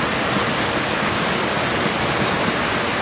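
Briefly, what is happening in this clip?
Steady rain falling on garden plants and leaves: an even hiss made of countless fine drops, with no let-up or change in strength.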